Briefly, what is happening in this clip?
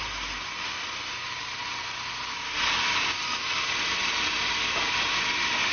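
Large vertical band saw of a sawmill running and cutting lengthwise through a red durian log.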